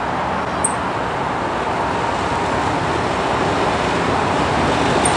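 GE Dash 9-40CW diesel locomotive's 16-cylinder engine approaching: a steady low rumble growing gradually louder as the train nears.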